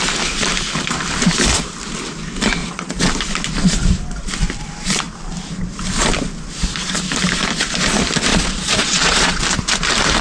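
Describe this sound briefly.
Irregular rustling and crinkling handling noises with many scattered short clicks.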